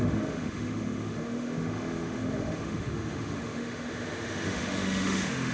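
A motor vehicle engine running steadily, growing louder about five seconds in and easing off near the end.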